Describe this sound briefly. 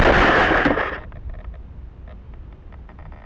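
Loud, steady rush of airflow over the onboard camera of a flying-wing model plane gliding down with its motor torn loose from its mount.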